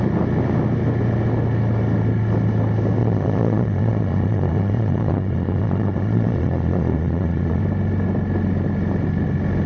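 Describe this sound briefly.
Motorcycle engine running steadily under way, with the rush of riding air, heard from a mic on the bike.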